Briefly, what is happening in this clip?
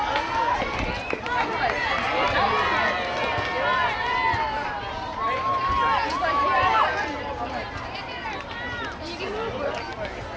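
Spectators and players shouting and cheering, many voices overlapping without a break, over a steady low rumble.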